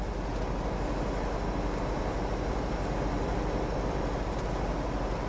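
Semi truck cruising at highway speed, heard from inside the cab: a steady diesel engine drone with tyre and road noise.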